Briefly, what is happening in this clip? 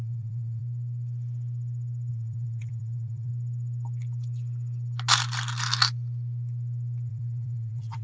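Fingers picking small beads out of a plastic compartment bead box.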